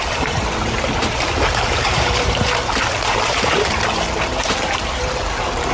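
Shallow, rocky stream babbling steadily, with small splashes as a Rottweiler wades through it.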